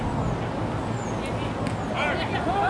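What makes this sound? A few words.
voices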